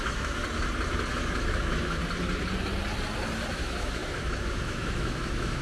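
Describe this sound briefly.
City street traffic: vehicle engines idling and pulling away over a steady low rumble.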